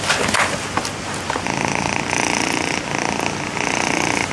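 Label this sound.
cat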